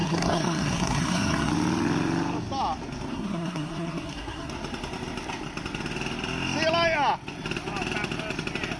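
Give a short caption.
Classic motorcycle engines running as bikes pull away one after another, among them small BSA Bantam two-strokes.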